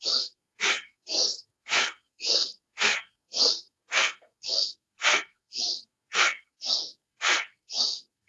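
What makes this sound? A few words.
breathing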